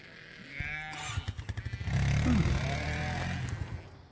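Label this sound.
engine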